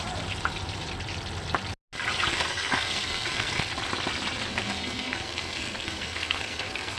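A pork hock deep-frying in hot oil in a wok: steady sizzling with crackles. The sound cuts out for a moment about one and a half seconds in, then comes back louder.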